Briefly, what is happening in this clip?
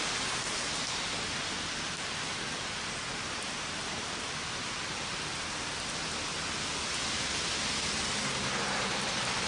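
Steady rain falling on a street, a dense even hiss with scattered drop ticks.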